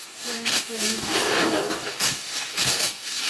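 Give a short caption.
Clear plastic saree packaging crinkling and rustling as packed sarees are handled and opened, with scattered sharp crackles.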